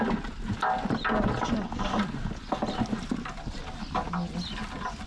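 Chopped vegetable pieces (cauliflower, carrot, red cabbage) clattering and rustling as they are pushed by hand from a basin into a metal pot, with short pitched calls about half a second in.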